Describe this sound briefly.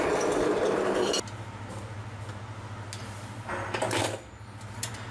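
Bench drill press running steadily while a small metal part is drilled.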